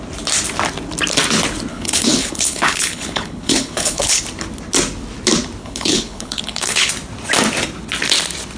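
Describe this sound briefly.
Homemade slime being stretched, folded and kneaded by hand, giving an irregular run of short pops and crackles as it is worked.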